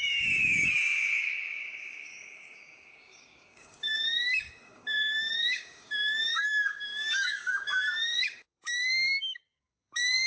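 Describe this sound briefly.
Eagle calls.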